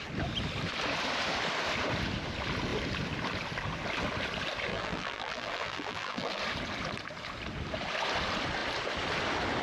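Wind blowing on the microphone over small waves washing onto a sandy shore; the wash swells about half a second in and again near the end.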